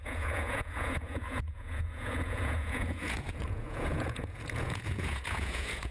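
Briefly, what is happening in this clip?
Sea water sloshing, splashing and gurgling against a board-mounted action camera's waterproof housing as a surfboard is paddled and pushed through whitewater, over a constant low rumble of water buffeting the housing.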